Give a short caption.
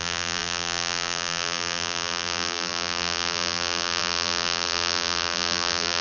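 Mountain stream rushing over rocks.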